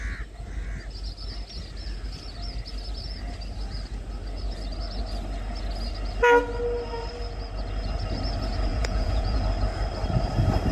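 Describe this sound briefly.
A diesel train running close by.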